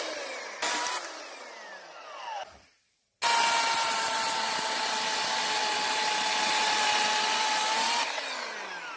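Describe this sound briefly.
Small electric chainsaw cutting through a thin tree trunk and branches in several runs. Each run starts suddenly with a high motor whine whose pitch bends as the chain works through the wood, and each stops dead to near silence.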